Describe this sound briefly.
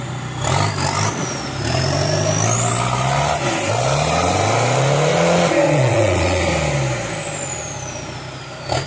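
Modified off-road 4x4's engine revving hard in repeated surges, its pitch climbing and falling again and again as the wheels spin through a muddy river and up the bank, with a high whine rising and falling alongside and a few sharp knocks. Water and mud splash under the spinning tyres.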